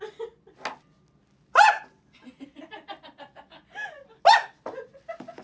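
A man making short, bark-like yelps, two of them loud, with faint quick clicking in between.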